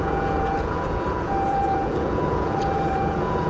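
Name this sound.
siren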